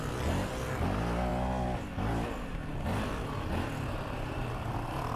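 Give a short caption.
Yamaha Raptor 700R's single-cylinder engine with an aftermarket Monster exhaust, revving up and falling back again and again as the quad is ridden, with other quads' engines behind it.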